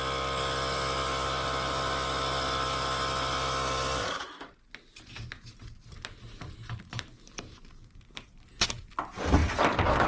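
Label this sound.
tire inflator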